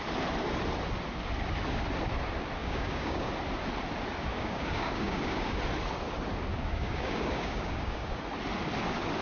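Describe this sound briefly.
Sea waves washing onto a sandy beach.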